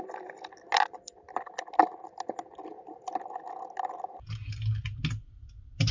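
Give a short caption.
Small clicks and knocks of a hand screwdriver and the plastic and rubber parts of a cordless random orbital sander being handled as its backing pad is unscrewed and lifted off.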